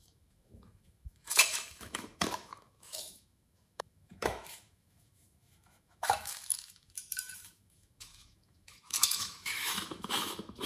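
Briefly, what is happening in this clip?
Plastic toy containers being handled and pried open by hand, with irregular plastic clicks, rattles and scraping, and a few longer rustling bursts as sequins and glitter are shaken out into a glass dish.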